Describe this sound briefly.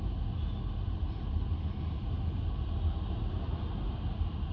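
Steady low rumble of city street traffic and vehicle engines, with no distinct events.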